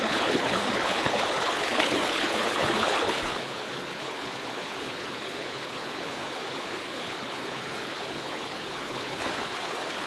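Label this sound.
stream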